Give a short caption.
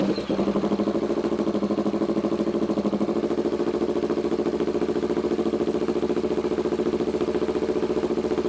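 The 2016 Kawasaki Vulcan S 650's parallel-twin engine, fitted with a Danmoto Highwayman aftermarket exhaust, is cold-started.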